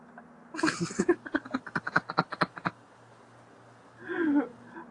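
A man laughing hard: a breathy burst, then a rapid run of 'ha-ha' pulses, about six or seven a second, that stops near three seconds in. A short voiced sound comes at about four and a half seconds.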